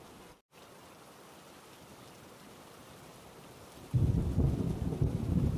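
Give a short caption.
Heavy steady rain with thunder.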